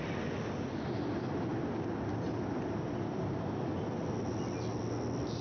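Outdoor ambience: insects droning steadily at a high pitch over a low wash of background noise. The noise drops away abruptly near the end.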